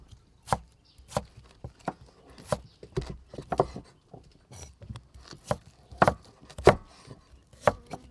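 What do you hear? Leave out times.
Cleaver chopping a peeled potato into wedges on a thick wooden chopping board.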